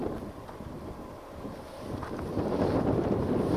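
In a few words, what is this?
wind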